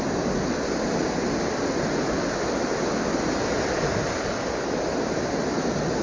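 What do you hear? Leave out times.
Ocean surf breaking and washing up a sandy beach, a steady rushing wash, with wind rumbling on the microphone.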